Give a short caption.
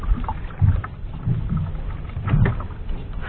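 Water lapping against the hull of a small outrigger fishing boat at sea.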